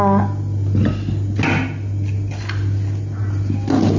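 A few light knocks and clatters of kitchen bowls and utensils being handled, the loudest near the end as a bowl is brought over to the chopping board. A steady low hum runs underneath.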